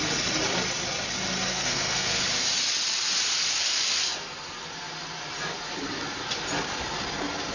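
Steam locomotive letting off steam: a loud, steady hiss that cuts off suddenly about four seconds in, leaving a few light clicks.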